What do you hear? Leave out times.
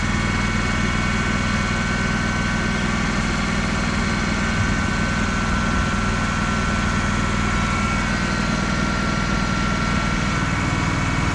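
A machine running steadily: an even low hum with a thin, steady whine above it, unchanged throughout.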